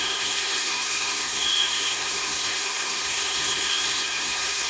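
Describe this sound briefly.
Electric hand mixer running continuously, its beaters whipping a thick milk pudding in a pot.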